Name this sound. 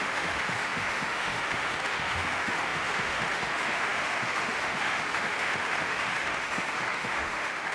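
applause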